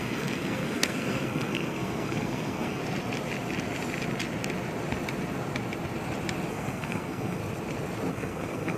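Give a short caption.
Model train running on a small layout: a steady whirring hiss.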